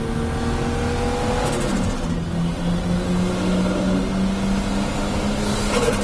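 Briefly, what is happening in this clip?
Heard from inside the cabin, a Toyota JZX-series drift car's straight-six engine runs at a steady pitch.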